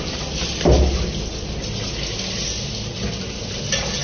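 Tap water running into a steel pot of rice in a stainless steel sink while a hand swirls the grains to wash them. A dull knock sounds about a second in.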